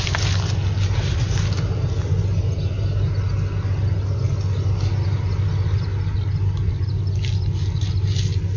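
A steady low rumble, with a few faint clicks over it.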